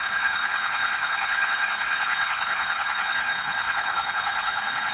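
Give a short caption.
Model diesel locomotive's sound decoder playing a diesel engine through its small speaker.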